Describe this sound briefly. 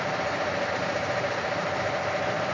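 Steady mechanical whirring with a rapid, fine clicking, as of a geared mechanism running.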